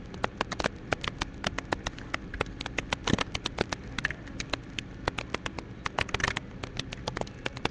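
Printer paper being folded and creased by hand: a dense patter of crackly clicks, several a second, with a few longer rustling crinkles.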